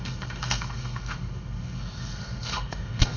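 Paper handling on a desk: scattered light clicks and rustles over a low steady hum, then a couple of sharp knocks near the end as a hand grabs and slides the paper sheet.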